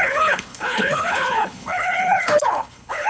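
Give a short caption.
Very young Sproodle puppies whining and squeaking.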